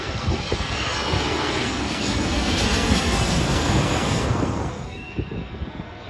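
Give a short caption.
Twin-engine jet airliner passing low overhead on landing approach.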